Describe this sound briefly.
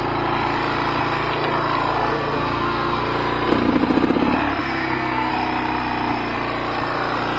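Trail motorcycle engine running steadily at low revs.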